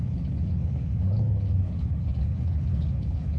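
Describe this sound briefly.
Several drag cars idling in the staging lanes: a steady, loud low rumble of engines.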